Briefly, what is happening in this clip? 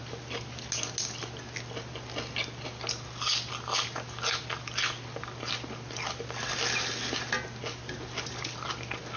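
A person eating close to the microphone: crisp, irregular crunching and chewing of lettuce-wrapped papaya salad and fried sour fish.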